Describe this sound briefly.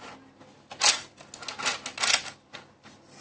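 Handling noise from a piece of jewellery being moved on its display: several short rustles and light clicks.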